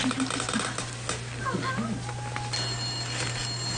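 A rapid run of light clicks in the first second, then a single click, followed by faint voices and a faint steady high tone.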